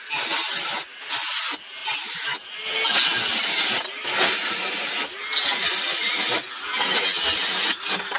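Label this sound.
saw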